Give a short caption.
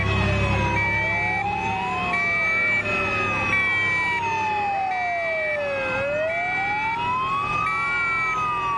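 Several fire-engine sirens sounding at once as a column of fire trucks drives past.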